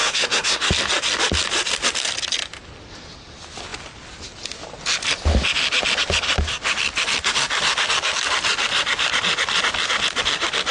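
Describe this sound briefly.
Hand saw cutting dead wood in quick back-and-forth strokes.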